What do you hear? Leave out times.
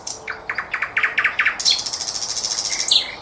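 Eastern nightingale singing.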